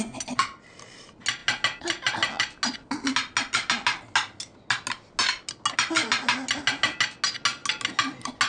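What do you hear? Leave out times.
Cutlery scraping and clinking against china plates during a meal, in quick clusters of clicks.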